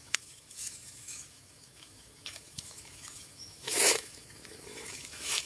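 Scattered crunches and snaps of dry forest leaf litter and twigs being disturbed during mushroom picking, with one louder rustling crunch about four seconds in.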